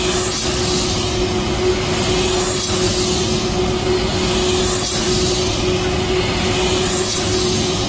Hautevesnes, France - Wind turbine
The wind turbines are often near the motorways. It's not easy to record. Here in the Aisne area fields, it was a very good place to listen to the wind, as it's noiseless. So, here is a wind turbine during a quiet sunday morning.